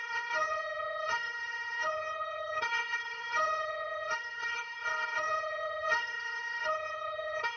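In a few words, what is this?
police siren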